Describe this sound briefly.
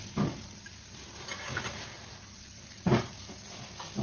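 Boiled eggs and tomato slices sizzling in oil in a frying pan, with a knife scraping as they are turned.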